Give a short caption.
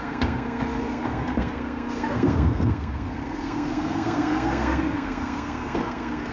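Garbage truck backing up.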